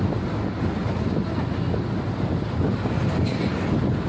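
Steady running noise of a city bus on the move, heard from its open doorway: engine drone mixed with road and traffic noise.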